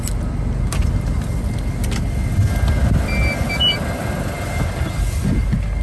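Car moving slowly, a low steady road and engine rumble, with a few faint clicks and a brief faint high tone about three seconds in.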